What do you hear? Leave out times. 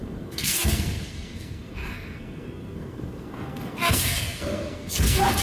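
Southern broadsword (nandao) routine: a string of thuds from feet stamping and landing on a carpeted floor, mixed with swishes of the broadsword blade cutting through the air, at irregular intervals with short pauses between moves.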